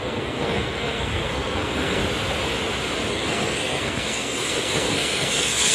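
Tokaido Shinkansen train gliding into the platform at close range, a steady rushing noise of its wheels and air along the cars. It grows louder and hissier near the end.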